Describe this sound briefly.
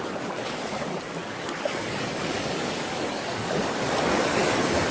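Surf washing onto a shore in rising and falling surges.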